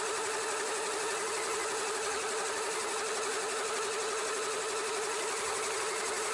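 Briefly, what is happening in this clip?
Electric motors and gear train of a LEGO Technic RC tracked vehicle running steadily, heard close up from a camera mounted on the vehicle: a constant whine with a dense hiss behind it.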